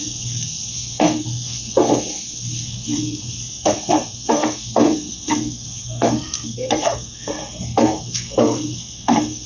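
Wooden spatula stirring and scraping a spiced onion-tomato masala in a nonstick frying pan: irregular soft knocks and scrapes, one or two a second, over a faint steady sizzle.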